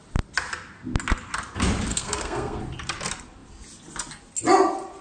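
Key working a front door lock and the door being opened: sharp clicks and knocks, then rattling as the door swings. A brief louder sound comes near the end.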